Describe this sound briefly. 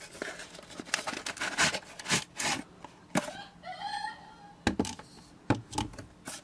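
A cardboard box being opened by hand and a battery charger with its clip cables being slid out of it: a run of sharp clicks, taps and rustles.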